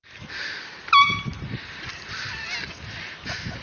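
A single short, high-pitched car horn chirp about a second in, dipping slightly in pitch and then holding. Steady outdoor noise with a low rumble follows.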